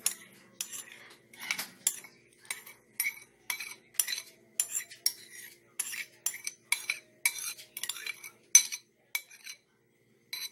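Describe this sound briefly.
Metal spoon scraping and knocking against a bowl as thick mayonnaise dressing is spooned out onto shredded cabbage.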